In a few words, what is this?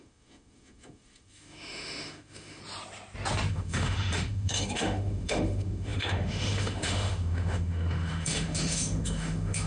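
tool handling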